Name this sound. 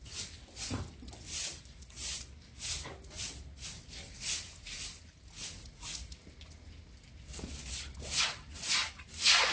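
broom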